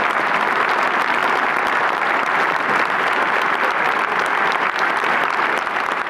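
Audience applauding, a dense, steady clapping for the cast's curtain call.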